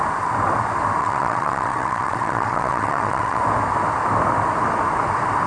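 Surf from a choppy sea washing onto a sandy beach: a steady, even rush of noise with a low rumble, with no single crash standing out.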